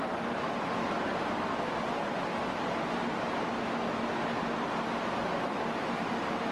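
Shinkansen train noise at a station platform: a steady rushing rumble with a constant low hum, no change in pitch or loudness.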